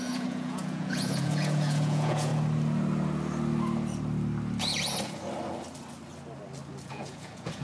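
Traxxas Stampede VXL electric RC monster truck with a Castle brushless motor driving on asphalt on oversized rubber tires. Its motor whine rises and falls with the throttle over a steady low hum that swells to its loudest in the middle, then drops away about four and a half seconds in.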